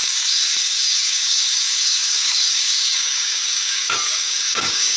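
A metal cook pot knocks twice near the end as it is set onto a folding steel camp stove, with a few lighter metal clicks before, all over a steady high hiss.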